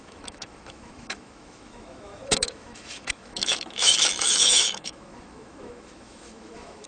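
Light clicks, then about a second of dense metallic rattling from an antique Vesta hand-crank sewing machine being handled.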